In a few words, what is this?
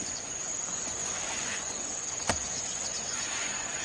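waterfowl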